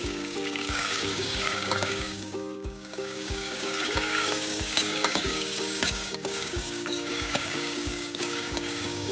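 Raw chicken thigh pieces sizzling as they fry in hot butter and oil in a stainless steel saucepan, stirred and scraped with a spoon.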